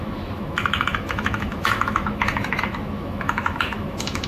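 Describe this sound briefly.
Typing on an FL MK870 keyboard with lubed Durock Lavender switches, PBT keycaps and a stainless steel plate, recorded through a phone's microphone.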